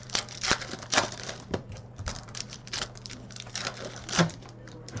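Trading cards being handled and flipped through by hand: a run of light, irregular snaps and taps, about two a second.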